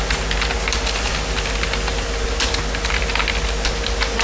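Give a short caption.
Typing on a computer keyboard: irregular runs of key clicks as a passage of text is typed, over a steady low background hum.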